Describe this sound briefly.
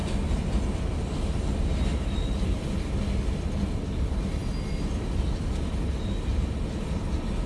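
Freight train cars rolling past: a steady low rumble of steel wheels on rail.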